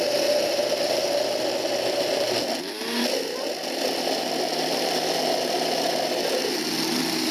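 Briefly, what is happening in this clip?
Electric mixer grinder running steadily, blending chilli powder into a ground walnut and radish chutney.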